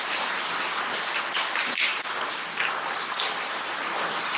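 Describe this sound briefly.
Close-up eating by hand.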